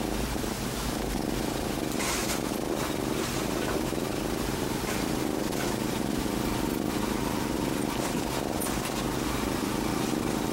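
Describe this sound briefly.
Young black-and-white kitten purring steadily on a lap, with a few faint clicks along the way.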